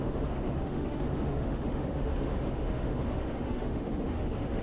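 Wind rushing over the microphone of a motor scooter riding at about 90 km/h, loud and steady, with a low engine note running underneath.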